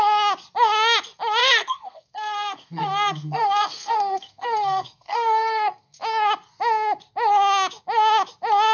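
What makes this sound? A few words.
baby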